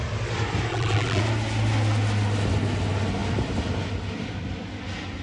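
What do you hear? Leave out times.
Lockheed C-130J Super Hercules passing low overhead, its four turboprop engines and propellers giving a loud, steady low drone.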